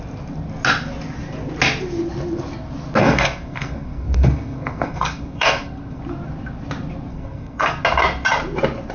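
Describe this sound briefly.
Trading card packs being opened and handled over a glass counter: scattered sharp taps and clicks.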